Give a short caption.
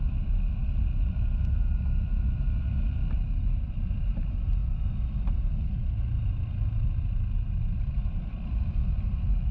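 Motorcycle engine running steadily under way, with a heavy low rumble throughout.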